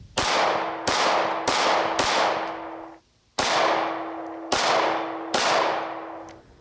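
9mm Glock pistol shots in three strings: four quick shots, a pause, three more, then two near the end, each with a long echoing tail. Between the shots a steady ring carries on, a steel target ringing from the hits.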